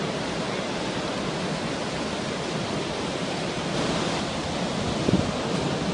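Ocean surf: a steady rush of waves breaking and washing up a flat sand beach, with wind on the microphone.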